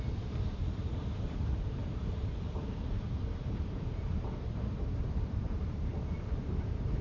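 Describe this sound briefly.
Steady low rumble of an underground metro station and a running escalator.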